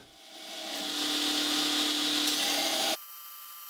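Belt grinder grinding the tip of a forged steel blade: a grinding hiss over a steady motor hum builds up and then cuts off abruptly about three seconds in. The tip is being ground to remove the tail of the weld line and reshape the point.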